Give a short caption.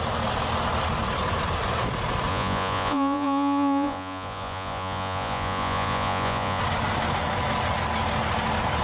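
2005 Freightliner Columbia semi truck's Detroit Diesel Series 60 12.7-litre inline-six turbo diesel running steadily.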